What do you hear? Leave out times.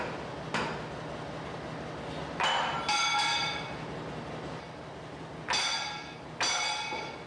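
Hammer blows on steel: about a dozen irregular strikes, each ringing briefly, over a steady low hum.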